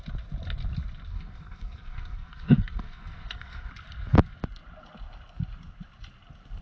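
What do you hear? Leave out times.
Muffled underwater sound from a camera under the sea.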